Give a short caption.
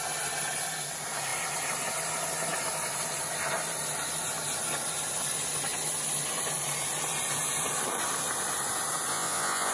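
CNC plasma cutter cutting 3 mm mild steel: a steady loud hiss from the arc, with a few sharp cracks and pops.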